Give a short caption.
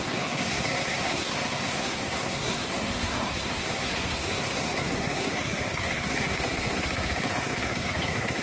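Homemade band sawmill running steadily on its engine while a teak board is fed through the band blade and sawn.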